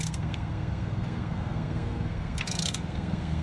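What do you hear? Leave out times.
A torque wrench ratcheting in short bursts as spark plugs are tightened.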